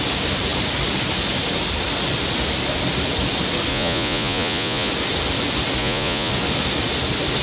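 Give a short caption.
Waterfall splashing down onto rocks and a pool: a steady, unbroken rush of water with a bright hiss.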